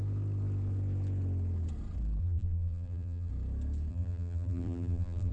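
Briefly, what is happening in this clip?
Polaris RZR side-by-side engine heard from inside the open cab while crawling over rock, loud throughout.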